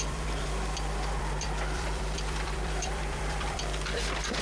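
Slow, steady ticking, a little under one and a half ticks a second, over a constant low hum. A voice comes in at the very end.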